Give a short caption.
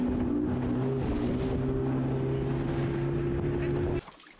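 Motor of a long wooden river boat running steadily at speed, with the rush of wind and water along the hull.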